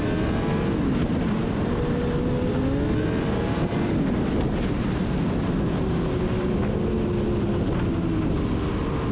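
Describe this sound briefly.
Yamaha Apex snowmobile's four-stroke four-cylinder engine winding down as the sled slows, with wind rushing over the microphone.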